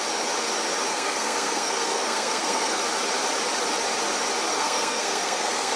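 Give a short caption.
Workshop dust extractor or vacuum running steadily, a constant rush of air with a thin high whine on top.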